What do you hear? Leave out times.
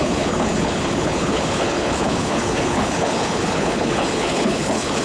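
A JR 113 series electric train running past close by, its wheels clicking over rail joints and points.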